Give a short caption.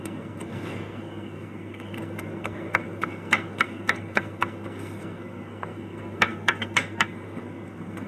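Kitchen knife dicing cucumber on a plastic cutting board: sharp taps of the blade striking the board, coming in short irregular clusters with pauses between them.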